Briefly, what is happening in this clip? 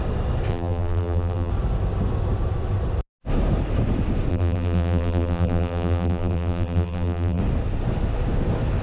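Yamaha FZS25 motorcycle's single-cylinder engine running steadily while riding on the road, mixed with wind and tyre noise.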